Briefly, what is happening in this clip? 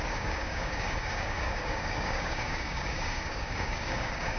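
Riding noise from a Kawasaki ZX-10R's inline-four at steady speed: wind rushing over the helmet microphone on top of the engine, even and without revving.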